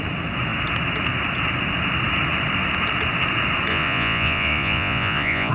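Steady hiss of HF band noise from a Clansman PRC-320 manpack transceiver's receiver, held to a narrow voice-width band. A faint voice starts to come through the noise near the end.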